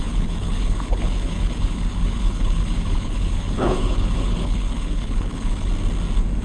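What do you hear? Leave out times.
Coil whine from a 2019 Razer Blade Stealth laptop: a loud, steady electrical buzz and hiss.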